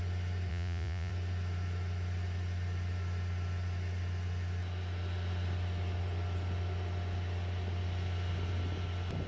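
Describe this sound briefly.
Fire engines idling at the scene: a loud, steady low engine drone.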